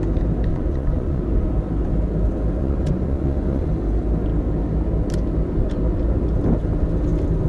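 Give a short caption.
Motorboat engine running steadily underway, a low constant drone, with wind buffeting the microphone.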